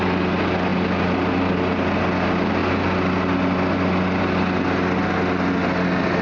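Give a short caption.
Lawn mower engine running steadily at one speed while mowing, a constant drone that holds the same pitch throughout.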